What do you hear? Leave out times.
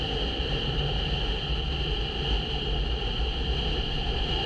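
Adventure motorcycle riding on a hard-packed gravel road: engine running, tyres on gravel, wind on the microphone.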